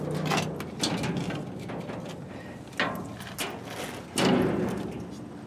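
Sharp metal knocks and clunks of a Northwest 80-D crane's steel clutch levers and linkage being worked by hand, four or so separate knocks, the loudest about four and a half seconds in.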